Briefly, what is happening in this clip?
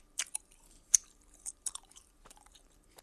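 Close-up wet chewing of a wad of sugar-free Extra Classic Bubble gum: irregular clicks and smacks of the gum in the mouth.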